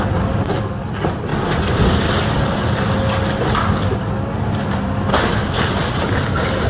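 Caterpillar 318E hydraulic excavator's diesel engine running steadily, with cracks and crunches as its bucket breaks into a house roof: sharp impacts near the start, about a second in, and again near five and a half seconds in.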